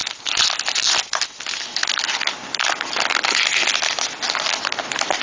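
Foil wrapper of a 2010 Panini Prestige football card pack being torn open and crinkled as the cards are slid out: a run of irregular crackling rustles that stops shortly before the end.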